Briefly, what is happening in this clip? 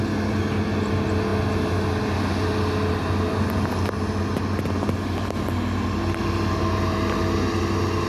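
Diesel engines of hydraulic excavators running steadily as they dig, with their pitch shifting now and then as the hydraulics take load.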